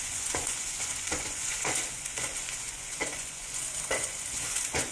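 Blended onion, garlic and bird's-eye chilli paste with sliced shallots sizzling in hot oil in a wok while a wooden spatula stirs it, scraping across the pan a little more than once a second. This is the sautéing of the spice base (tumis).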